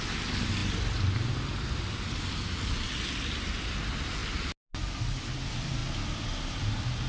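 Wind rumbling on a phone microphone over a steady hiss of rain, with the sound cutting out briefly about four and a half seconds in.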